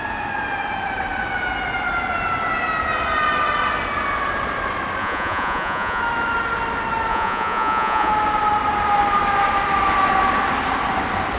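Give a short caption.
Emergency vehicle siren in long, slow glides.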